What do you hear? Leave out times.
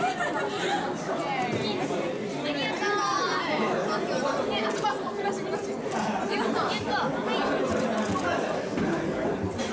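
Group chatter: many overlapping girls' voices talking at once, steady throughout.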